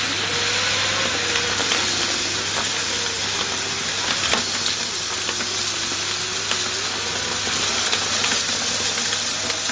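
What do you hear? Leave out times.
Numatic Henry vacuum cleaner running with its air-driven Airobrush turbo brush pushed across short-pile carpet: a steady motor hum and rush of suction.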